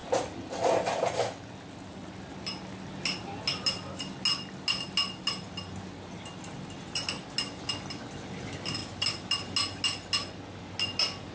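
A metal spatula stirring sauce in a metal wok: many quick clinks and taps against the pan that ring briefly, with two longer scrapes, one about half a second in and one near the end.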